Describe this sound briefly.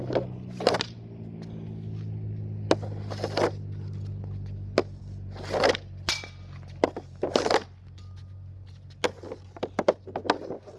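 Ice hockey pucks being shot one after another with a Bauer AG5NT composite stick off a plastic shooting pad: the blade scrapes the pad and cracks against each puck.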